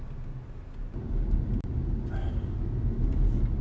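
Car driving, heard from inside the cabin: a steady low rumble of engine and road noise that grows a little louder about a second in.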